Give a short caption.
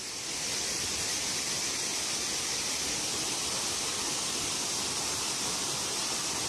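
Waterfall cascading over a volcanic-rock wall into a pond.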